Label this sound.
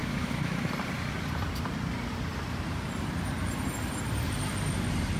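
diesel locomotive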